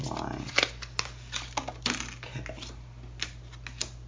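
A deck of tarot cards being shuffled by hand and a card set down on the table: a run of irregular crisp card snaps and slides.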